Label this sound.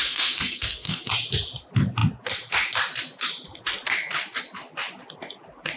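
hand slapping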